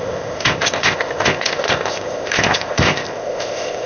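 A run of about seven sharp, uneven taps in the first three seconds: the front wheel of a Kaabo Wolf King electric scooter being tapped out of the fork, its axle nuts already off.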